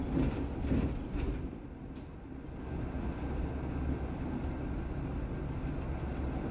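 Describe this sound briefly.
Steady rumble and road noise inside a moving city bus, with rattles and a few sharp knocks and clatters as it runs over the road.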